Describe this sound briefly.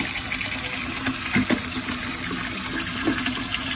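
Kitchen tap running into a stainless-steel sink, the water splashing over a clear plastic waterproof action-camera case held in the stream: a test of the case's seal.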